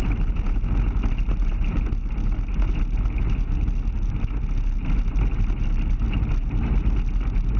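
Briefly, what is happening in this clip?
Steady, loud rumble of a pickup truck on the move, heard from its open bed: road and engine noise mixed with wind buffeting the microphone.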